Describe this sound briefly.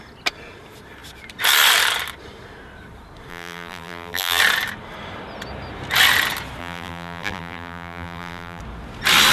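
Cordless ratchet motor spinning out the brake caliper's slide pin bolts: three short bursts.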